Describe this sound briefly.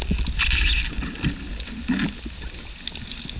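Underwater sound through a camera's waterproof housing: a steady low rumble of moving water with scattered small clicks and knocks.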